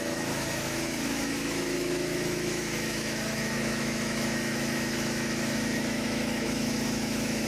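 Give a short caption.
Portable generator's small engine running steadily at a constant speed.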